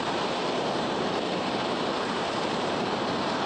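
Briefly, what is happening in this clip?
RS-25 rocket engine firing on a test stand: a steady, unbroken rushing noise that holds the same level throughout.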